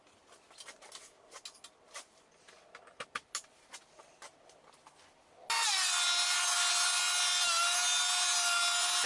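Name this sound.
planer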